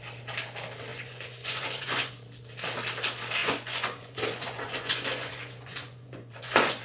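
Plastic poly mailer bag crinkling and rustling in irregular bursts as it is cut and torn open with a knife, with a steady low hum underneath.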